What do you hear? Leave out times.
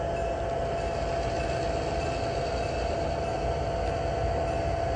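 HO-scale model train running: a steady engine-like hum with one constant tone held throughout.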